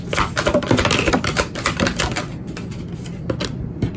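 A deck of tarot cards being shuffled by hand: a quick run of card snaps and flicks for about two seconds, then only a few scattered clicks.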